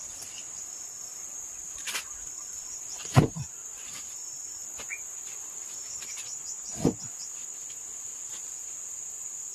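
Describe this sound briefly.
Steady high-pitched insect drone.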